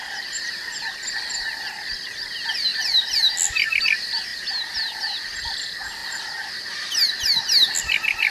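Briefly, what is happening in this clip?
Bushveld chorus of small wild animals: a steady high drone.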